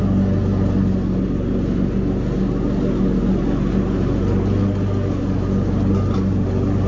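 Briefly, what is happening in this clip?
Cub Cadet Ultima ZT1 zero-turn riding mower's engine running steadily at an even pitch while mowing.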